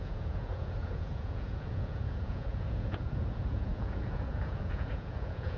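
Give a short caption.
Canadian Pacific GE ES44AC diesel locomotive approaching at the head of a freight train, its engine running with a steady low rumble.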